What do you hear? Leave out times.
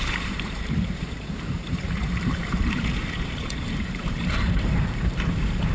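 Sea kayak being paddled through a narrow rocky channel: the paddle blades dip and splash now and then.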